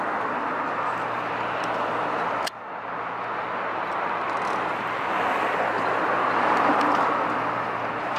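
Engine of a truck-mounted aerial lift running steadily, with a low hum under a broad steady noise. It dips suddenly for a moment about three seconds in and swells slightly near the end.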